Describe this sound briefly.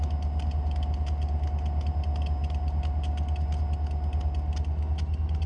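Diesel locomotives pulling a train at low speed, their engines making a heavy, steady rumble.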